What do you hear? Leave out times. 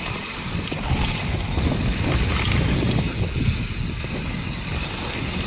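Mountain bike descending a dirt forest trail: wind rushing over the camera's microphone and tyres rolling over dirt and stones, a low rumble that surges and dips with the ride. Sharp clicks and rattles from stones and the bike come through now and then.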